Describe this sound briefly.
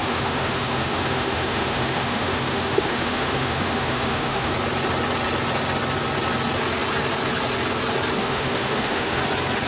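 Ship's engine-room machinery running: a steady mechanical drone with a constant hum underneath.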